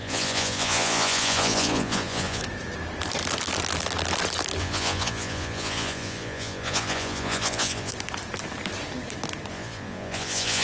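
Crinkling and rustling of something crinkly being handled, in irregular bursts with sharp crackles, loudest about half a second in and again around three and a half seconds in.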